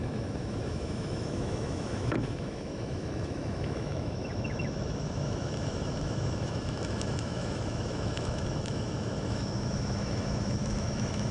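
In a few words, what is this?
flamethrower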